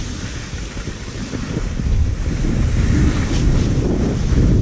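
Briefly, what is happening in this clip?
Wind rushing over a GoPro HERO5 Black's microphone as a skier runs downhill, with the skis sliding on the snow.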